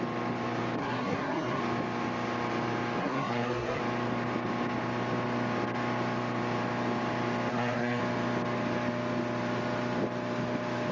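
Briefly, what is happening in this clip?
Motorboat engine running steadily at towing speed, with water rushing in the wake and wind on the microphone.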